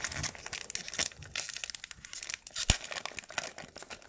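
Foil wrapper of a Japanese Pokémon booster pack crinkling and crackling as it is handled and torn open, with one sharper crack about three seconds in.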